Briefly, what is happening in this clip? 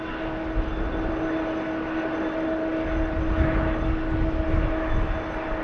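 Boeing 777-300ER's GE90 jet engines running as the airliner rolls along the runway after touchdown: a steady whine with several fixed tones over a broad jet roar.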